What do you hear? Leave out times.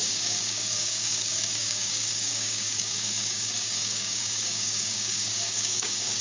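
Chopped onion, tomato and capsicum sizzling steadily in hot oil in a kadai, with a steady low hum underneath and a faint tick or two.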